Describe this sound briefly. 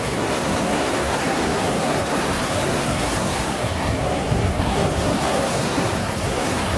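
Small freshwater lake waves breaking and washing onto a sandy shore: a steady, even rush of surf.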